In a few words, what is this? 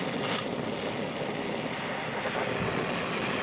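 blowtorch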